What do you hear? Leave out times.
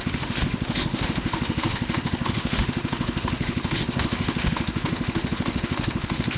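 Antique stationary gas engine with heavy spoked flywheels running steadily, its firing making a rapid, even beat that never stops.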